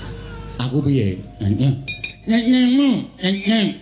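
A wayang kulit puppeteer's voice in a high, swooping character voice starting about a second in, with a few quick metallic clinks of the kepyak, the bronze plates the dalang strikes to punctuate the action, about two seconds in.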